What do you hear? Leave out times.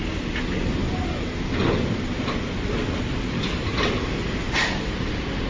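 Long-distance bus driving aboard a ferry: steady engine and tyre rumble with irregular knocks as it rolls over the ramp and deck.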